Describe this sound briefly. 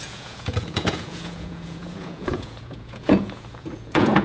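Kitchen handling sounds as toast is made: a string of separate sharp clacks and knocks, with cutlery and dishes clinking and a knife taken from a cutlery drawer.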